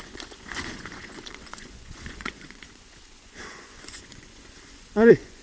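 Scattered clicks and rustling as someone moves over loose slate scree, with stones shifting and knocking underfoot. A man calls out once near the end.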